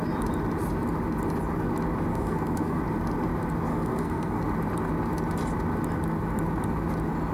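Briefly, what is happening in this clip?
Steady cabin noise of a Boeing 737-800 taxiing, heard from inside the cabin: its CFM56-7B engines at low taxi power give an even hum with a steady low tone.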